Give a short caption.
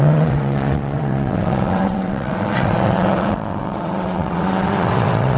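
Diesel engines of a grain-hauling semi, a grain truck and a Case IH combine driving past on a road, their engine pitch rising and falling several times as they pull away.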